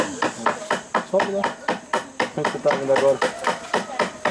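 Rapid, evenly spaced knocks of a tool striking wood, about five a second, like chipping or chopping at wood.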